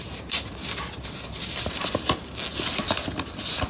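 A stack of Panini paper stickers being thumbed through by hand, each sticker slid off the next. There is a sharp paper snap about half a second in, then softer clicks and rustling.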